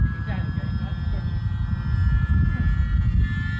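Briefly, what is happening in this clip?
Wind buffeting the microphone in uneven gusts, with a faint, steady, high-pitched whine running underneath.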